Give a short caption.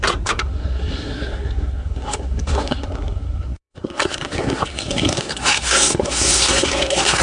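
Light metallic clicks, taps and scrapes of hand tools and small hardware being worked at a pickup's headlight mounting, over a steady low hum.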